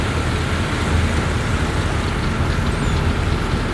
Scarborough, UK - Summer, South Bay, Scarborough, UK
Binaural field recording
7 July 2012